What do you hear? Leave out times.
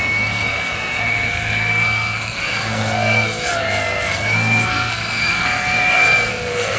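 Brushless outrunner electric motor and 12x6 propeller of a small foam RC airplane whining in flight. The pitch wavers up and down with throttle.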